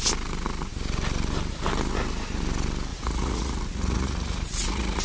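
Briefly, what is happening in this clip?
A domestic cat purring close to the microphone as it is scratched.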